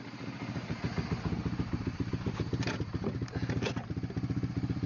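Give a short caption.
Small single-cylinder ATV engine idling steadily.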